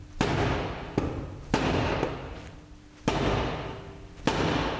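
A wooden batten struck five times against the seized screw-on top of a plastic pneumatic fluid-extractor pump, trying to knock the stuck top loose. Sharp, unevenly spaced knocks, each with a short ringing tail.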